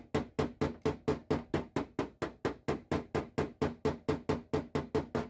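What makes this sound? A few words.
mallet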